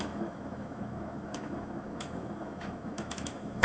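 About half a dozen faint, scattered clicks of a computer keyboard and mouse in use, over quiet room tone.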